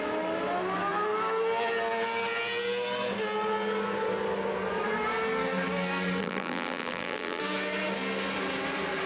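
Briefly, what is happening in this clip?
Superbike racing engines running hard as several bikes pass, their notes overlapping.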